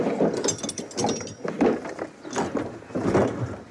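Rummaging through wooden drawers and cupboards: irregular clattering, knocking and scraping of wood and the things inside.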